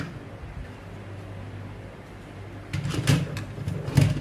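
A cassette deck mechanism is handled and lifted out of a boombox: plastic-and-metal knocks and rattles, loudest in a burst of clatter about three to four seconds in, over a steady low hum.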